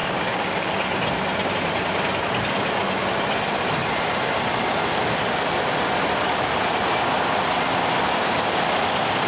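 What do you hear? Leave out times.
Procession of vehicles, a fire department van and a fire chief's SUV among them, driving slowly past one after another, with a steady sound of engines and traffic.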